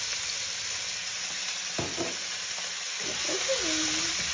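Frozen mixed vegetables sizzling in a very hot wok in peanut oil with a splash of soy sauce, stirred with a wooden spatula; a single knock about two seconds in.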